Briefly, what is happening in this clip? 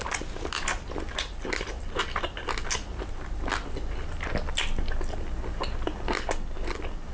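Close-miked chewing of a mouthful of food from a bowl of peanut soup.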